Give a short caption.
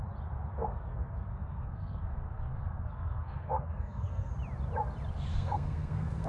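Outdoor daytime ambience.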